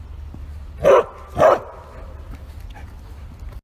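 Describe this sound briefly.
Bearded collie barking while walking.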